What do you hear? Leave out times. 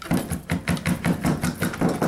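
Chef's knife rapidly chopping raw chicken on a plastic cutting board, hand-mincing it.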